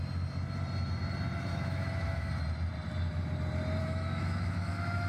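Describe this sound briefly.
Tank engines running loud and steady with the rumble of tracks.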